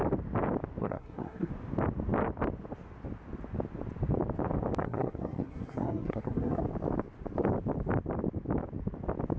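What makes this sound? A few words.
bicycle ride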